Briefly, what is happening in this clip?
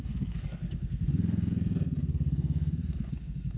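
Motorcycle engine ridden slowly at low revs on a rough dirt trail.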